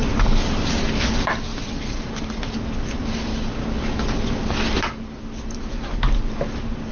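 Handling noise from an AR-15 rifle and its nylon sling being moved about on a bench: scattered light clicks and knocks, with a sharper click about five seconds in, over a faint steady hum.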